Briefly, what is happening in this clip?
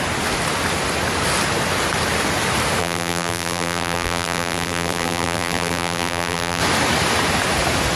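Small mountain creek running over rocks and little cascades.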